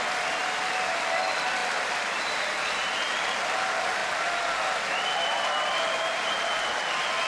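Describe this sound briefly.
A large concert audience applauding steadily, with cheering voices rising over the clapping.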